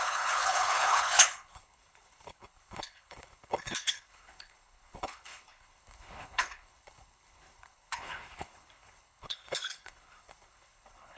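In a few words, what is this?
electric hoist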